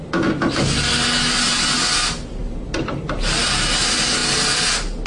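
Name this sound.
cordless drill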